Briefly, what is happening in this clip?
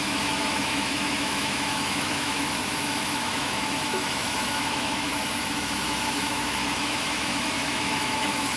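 Vertical band sawmill running steadily while a plank is fed through the blade and ripped lengthwise: a continuous even machine drone with a steady tone in it and no breaks.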